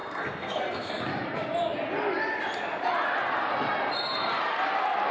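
Basketball game sounds in a gymnasium: a ball bouncing on the hardwood floor under many voices of the crowd talking, echoing in the large hall.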